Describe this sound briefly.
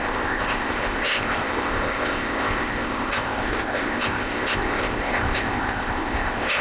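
Automatic plastic-film screen-printing machine running: steady mechanical noise of the film web rubbing over steel rollers.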